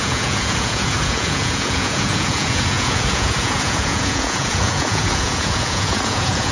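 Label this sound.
waterfall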